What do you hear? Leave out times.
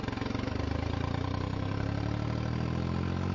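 Tractor's diesel engine pulling away and accelerating.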